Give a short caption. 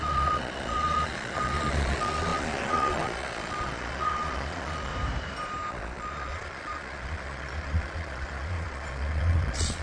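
2001 Kenworth T800 day cab truck's diesel engine running as the truck moves.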